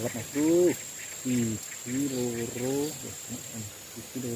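Steady, high-pitched drone of insects in the swamp vegetation, with louder low, pitched calls over it that rise and fall in pitch in short groups, the loudest about half a second to a second in.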